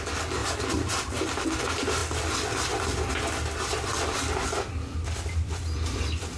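Shaving brush working soap lather on a face: faint, irregular wet rubbing and small crackles, thinning out about four and a half seconds in.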